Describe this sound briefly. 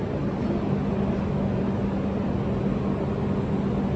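Tohoku Shinkansen train standing at the platform, its onboard equipment giving off a steady low hum with an even rush of noise underneath.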